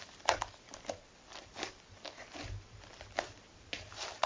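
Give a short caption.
Fluffy slime made of glue, shaving foam and borax activator being kneaded by hand in a plastic bowl: quiet, irregular crackling and squishing as the foamy slime is pressed and pulled, with a few soft low thumps.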